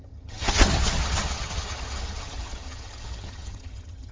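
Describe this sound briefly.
Newspaper being crumpled in the hands.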